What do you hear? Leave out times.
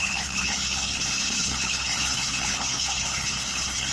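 Kubota L5018 tractor's diesel engine running steadily under load as it pulls a tiller through a flooded paddy, gradually fading as the tractor moves away.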